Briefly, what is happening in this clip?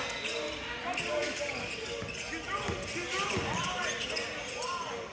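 Basketball being dribbled on a hardwood gym floor, with sneakers squeaking as players run and cut, and indistinct voices calling out in a large echoing gym.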